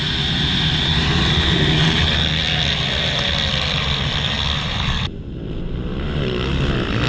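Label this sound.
dirt bike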